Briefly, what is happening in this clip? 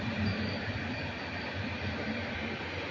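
Electric multiple unit moving slowly along the platform: steady running rumble and motor hum.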